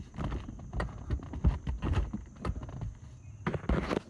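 Irregular knocks, clunks and rustles of handling as a car's front seat is pushed forward, with no motor running.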